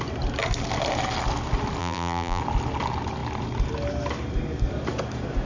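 Liquid pumped from a pump-action airpot into a paper cup. A click about half a second in is followed by a pour, rising in pitch as the cup fills, that runs for a couple of seconds and then tails off.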